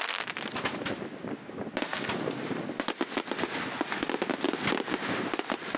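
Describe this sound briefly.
Aerial fireworks.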